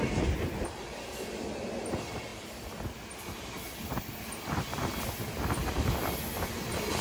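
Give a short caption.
BNSF diesel freight locomotive sounding its multi-chime air horn.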